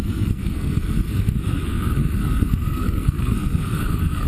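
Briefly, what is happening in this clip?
Wind buffeting the microphone of a camera worn by a paraglider pilot in flight: a loud, steady low rumble. A faint wavering whistle sits above it.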